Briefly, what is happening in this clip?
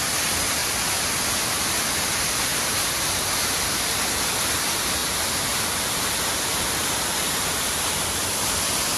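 Waterfall pouring over rocks into a stream: a steady, even rush of falling water.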